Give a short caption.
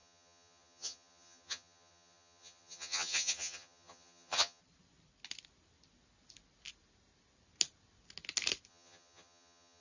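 Strip of thin plastic bags of square resin drills being handled: scattered clicks and short bursts of crinkling plastic.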